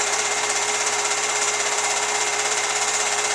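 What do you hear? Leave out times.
Film projector running steadily behind a silent 8mm home movie: an unchanging mechanical whir with constant hiss and a steady hum.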